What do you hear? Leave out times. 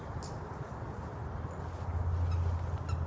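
Small dog's paws pattering and rustling on dry, dormant grass as a West Highland terrier scampers about.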